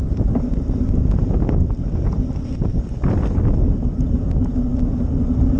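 Wind buffeting the microphone of a camera moving along a road, a dense low rumble with scattered small knocks. A steady low hum comes in about four and a half seconds in.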